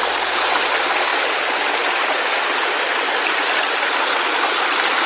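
A river running steadily, an even rushing of water.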